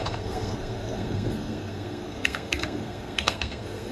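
A few keystrokes on a computer keyboard in short bursts: a small cluster right at the start, then another run of keys about two and a half to three and a half seconds in.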